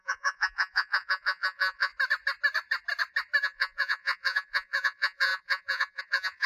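Female chukar partridge calling for a mate: a long, fast, even run of short repeated notes, about five or six a second.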